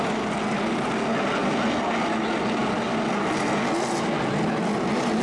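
NASCAR Camping World Truck Series V8 race engines running on pit road under caution, making a loud, steady engine drone.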